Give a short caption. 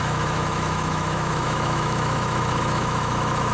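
Old crawler crane's engine running steadily while the crane hoists and swings a heavy steam engine on its hook.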